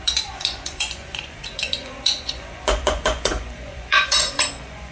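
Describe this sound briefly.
Metal spoon clinking and scraping against glass jars as Dijon mustard is spooned into a jar of dressing.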